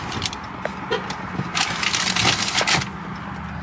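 Steady low hum of a car cabin, with scattered clicks and a crackling rustle of handling that is loudest between about two and three seconds in.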